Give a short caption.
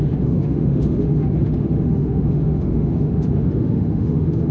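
Steady low drone of cabin noise inside an Airbus A330-900neo airliner in flight: its Rolls-Royce Trent 7000 engines and the rush of air, heard from a seat over the wing.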